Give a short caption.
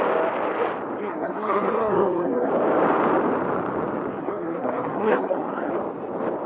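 Wind buffeting the microphone of a camera on a moving bicycle: a rushing noise that swells and falls in gusts.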